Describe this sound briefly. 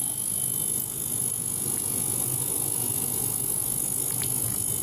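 Small benchtop ultrasonic cleaner running.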